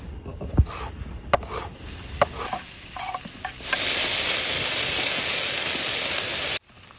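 Scattered clicks and knocks, then a loud steady hiss like sizzling that sets in about three and a half seconds in and cuts off suddenly some three seconds later.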